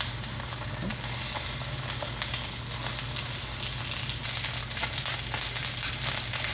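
Skin-on chicken frying skin side down in an oiled pan over medium heat, a steady sizzle with scattered pops and crackles from the rendering fat, busier in the second half. A steady low hum runs underneath.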